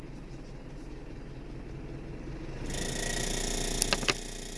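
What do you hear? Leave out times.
Vehicle engines running nearby: a steady low rumble that swells and fades.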